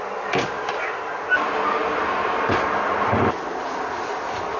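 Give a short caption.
Handling on a workbench.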